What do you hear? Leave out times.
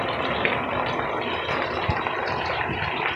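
Cabbage simmering in broth in a pot, a steady bubbling sizzle, while a wooden spoon stirs through it with a few light knocks against the pot.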